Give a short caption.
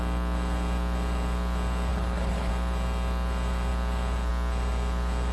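Steady electrical hum and buzz on a broadcast audio line, unchanging throughout.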